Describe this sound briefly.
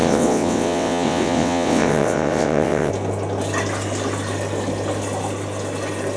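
Bosch Classixx dishwasher running mid-cycle: water spraying and sloshing inside the tub over a low pump hum.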